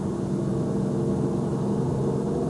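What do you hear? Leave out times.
Engine and tyre noise of a moving road vehicle on a wet road, heard from inside a car; the engine note rises and falls with speed.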